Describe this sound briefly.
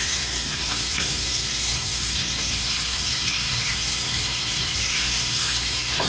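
Bathroom sink tap running steadily as wet hands are rinsed under it.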